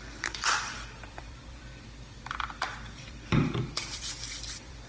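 Hair lotion bottle being handled close to the microphone, with a few sharp clicks about half a second in, then hands rubbing the lotion together, with a dull thump about three and a half seconds in.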